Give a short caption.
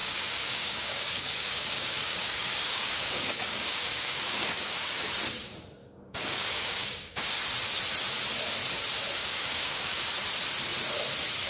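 Air-driven gravity-feed paint spray gun hissing as it sprays primer.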